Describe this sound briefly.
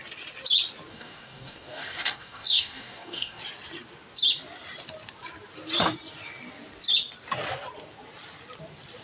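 Dry, gritty sand-cement lumps crushed and crumbled by hand, crunching and trickling apart, with soft thumps as chunks are handled.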